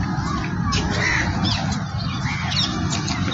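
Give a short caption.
Birds calling in a busy chorus of many short chirps and calls, over a low steady background rumble.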